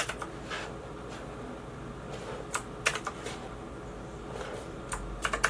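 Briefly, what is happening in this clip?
Keys being pressed on a Micronics MANIC X48 keyboard with optical switches and crystal keycaps: irregular single key clicks and short clusters.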